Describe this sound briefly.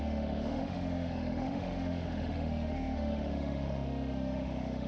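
Small Mercury four-stroke outboard engine, cowling off, pull-started with its recoil cord on a newly fitted replacement carburetor.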